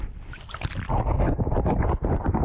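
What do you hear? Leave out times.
Audio from a GoPro submerged in shallow lake water.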